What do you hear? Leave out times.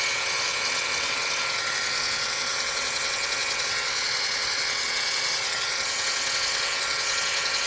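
Electric dog grooming clippers fitted with a #40 blade running with a steady buzz, clipping the hair on the inside of a dog's ear.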